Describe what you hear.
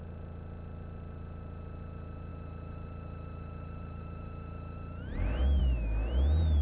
Sound effects > Vehicles
Ford 115 T350 - Engine from interior passanger leg area (EMF interference)
Tascam, 2003-model, 2025, SM57, T350, Single-mic-mono, France, Old, August, Ford-Transit, 2003, Van, A2WS, Vehicle, FR-AV2, Mono, 115, Ford